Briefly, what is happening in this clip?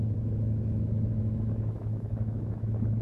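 Small sailing boat's engine running steadily while under way, a constant low drone heard from inside the cabin.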